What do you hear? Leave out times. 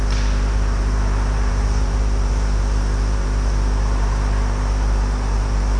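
Steady electrical mains hum with a faint hiss.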